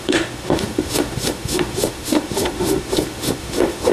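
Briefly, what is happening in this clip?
Small metal lock parts clicking and clinking as a brass mortise lock cylinder is handled and taken apart, its cam plate coming off.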